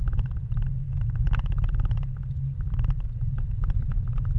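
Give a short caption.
Vehicle driving over a rough dirt road, heard from inside the cabin.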